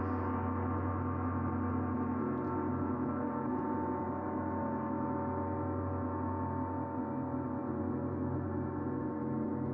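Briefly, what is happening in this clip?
Large suspended bronze gongs played with mallets, ringing together in a sustained wash of many overtones.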